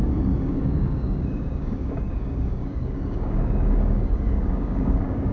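Low engine and road rumble of a car driving in traffic, heard through a dash cam mounted inside the car; it cuts in suddenly after a moment of silence.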